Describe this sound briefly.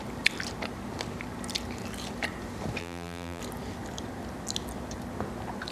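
A person chewing a crispy breaded chicken nugget, with irregular crisp crunches and mouth clicks all through.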